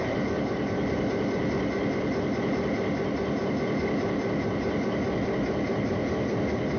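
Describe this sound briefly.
Diesel engine of locomotive WP913 running steadily, heard from inside the engine compartment while the locomotive rolls along the track.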